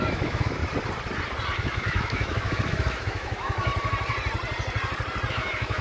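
A motor-vehicle engine idling, a rapid, even low throb that runs steadily throughout, with faint voices behind it.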